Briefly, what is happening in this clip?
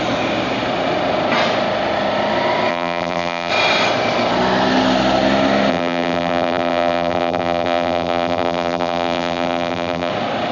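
Toyohashi Railway Mo780 tram standing at a stop, its onboard equipment running with a steady mechanical hum and whine.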